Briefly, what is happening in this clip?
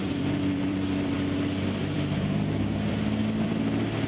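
Jet boat's engine running steadily under way.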